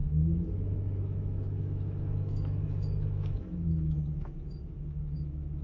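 Toyota Tacoma pickup's engine running under load, heard inside the cab, as the tires spin for traction on a slippery snow-covered hill. Its pitch shifts about half a second in and again a little past the middle.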